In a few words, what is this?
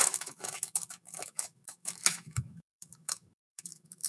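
foil wrapper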